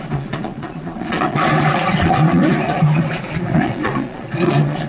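Water rushing out of a Kale concealed toilet cistern as its flush valve is worked by hand, starting about a second in and fading out after a couple of seconds, with small clicks and a knock of plastic parts.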